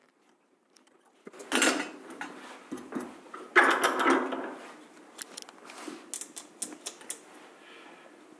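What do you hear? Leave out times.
Small metal tools and hardware clinking and rattling as they are handled on a workbench.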